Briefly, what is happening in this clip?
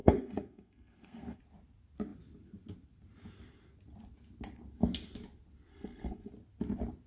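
Plastic cell holder and metal cell strips of a DeWalt Flexvolt battery pack being pried apart with a screwdriver: irregular clicks, snaps and knocks.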